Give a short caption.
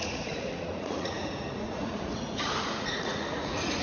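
Badminton court sounds: short high squeaks of court shoes on the floor and sharp smacks of rackets hitting shuttlecocks.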